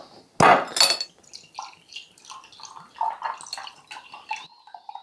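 Two short, sharp noises about half a second apart near the start, then kombucha poured from a swing-top glass bottle through a small strainer into a glass: a faint, uneven trickle.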